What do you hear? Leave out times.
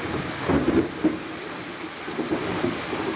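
Heavy monsoon rain pouring steadily onto a paved yard and veranda roof.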